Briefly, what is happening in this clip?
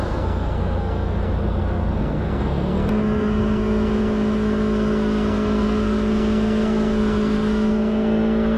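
Motor vehicle engine running under load.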